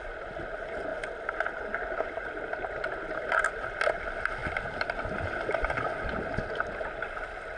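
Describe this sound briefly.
Muffled underwater pool ambience heard through a submerged camera during an underwater hockey game: a steady wash of water noise with scattered sharp clicks and knocks.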